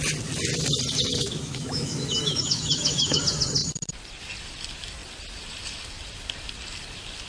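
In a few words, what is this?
outdoor ambience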